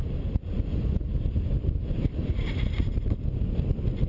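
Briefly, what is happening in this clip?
Airflow buffeting a helmet-mounted camera's microphone in paragliding flight: a loud, low, steady rush of wind noise with a rough flutter.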